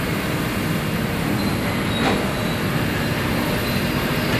New Taipei City, Taiwan - Construction
9 November